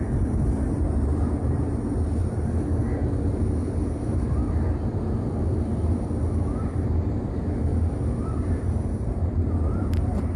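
A steady low rumble with a bird's short chirps repeating every second or two, over a faint high steady whine. Two sharp clicks come near the end.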